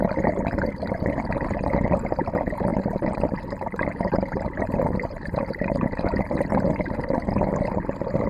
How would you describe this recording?
In this underground mine called Flora tunnel, water is becoming crazy. In a channel, water drains with a curious dentist sound ! Fascinating but also quite... scary !